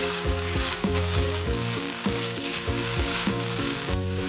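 Wet ground spice paste sizzling in a non-stick wok without oil as its water cooks off, while a wooden spatula stirs and scrapes it around the pan. A single sharp knock comes near the end.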